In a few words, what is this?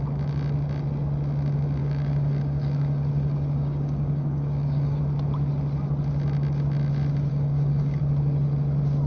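engine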